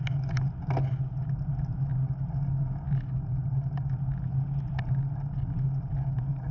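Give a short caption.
Wind buffeting the microphone of an action camera on a moving bicycle: a loud, steady low rumble with a few sharp ticks.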